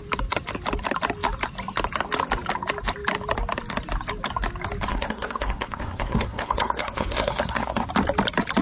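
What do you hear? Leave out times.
A fork beating eggs in a plastic tub.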